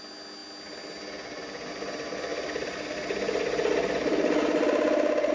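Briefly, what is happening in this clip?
Warco WM180 bench lathe spinning a 1-inch end mill at about 1,000 rpm, fed slowly into aluminium plate.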